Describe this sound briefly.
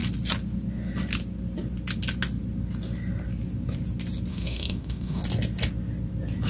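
Packaging being torn and crinkled by hand, in scattered short rustles with a few sharp knocks.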